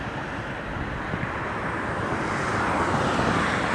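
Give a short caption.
Steady rush of road traffic that swells and eases a few times.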